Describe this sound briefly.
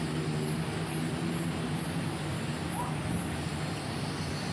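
A steady low engine drone, like a motor vehicle running.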